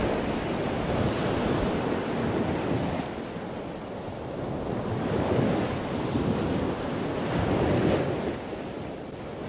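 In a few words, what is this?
ocean waves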